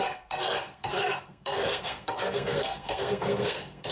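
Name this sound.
file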